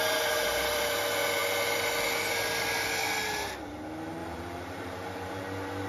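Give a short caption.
Electric motor of a Bosch espresso cup centrifugal coffee machine spinning up its brewing centrifuge.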